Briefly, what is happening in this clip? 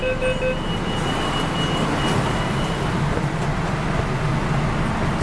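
Door-closing warning of an MTR K-train.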